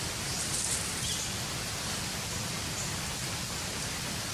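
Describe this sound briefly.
Steady hiss of outdoor forest ambience, with a few short, faint, high chirps or ticks.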